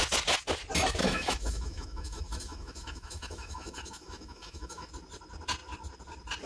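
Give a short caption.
Gym equipment being handled.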